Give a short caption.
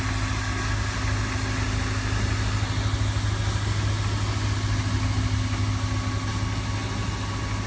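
Tennant 830 II Sentinel street sweeper running as it sweeps pavement.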